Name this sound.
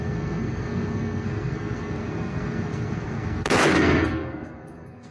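rifle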